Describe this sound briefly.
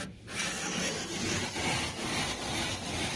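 Automatic car wash water jets hitting the car, heard from inside the cabin.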